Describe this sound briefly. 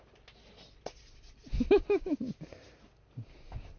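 Scattered rustling and clicks of hands handling fishing gear and clothing.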